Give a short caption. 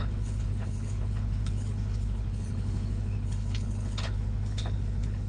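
Rally car engine running steadily at low revs, heard from inside the cabin, with occasional light clicks and knocks. The engine has lost power, with one cylinder not pulling its weight, which forced the crew to retire.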